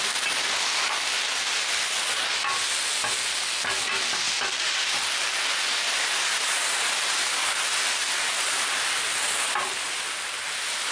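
Diced potatoes frying with a steady sizzle on a Blackstone flat-top steel griddle, while two metal spatulas scrape through them and tossed. The spatulas clack against the steel a few times.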